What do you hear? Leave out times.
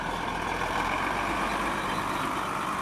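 Diesel bus engines.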